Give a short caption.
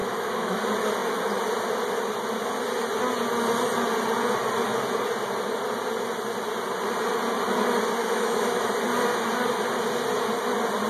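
Many honeybees buzzing together in a steady, unbroken hum around an opened hive whose comb is exposed and being smoked for the honey harvest.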